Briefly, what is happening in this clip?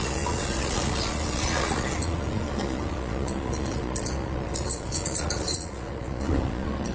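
Water poured from a steel bowl into an electric rice cooker's pot.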